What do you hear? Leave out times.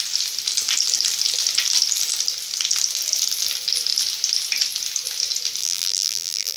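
Hot oil sizzling and crackling in a black iron kadai around deep-fried, flour-coated chicken pieces as they are lifted out on a slotted skimmer to drain, with a dense run of small pops throughout.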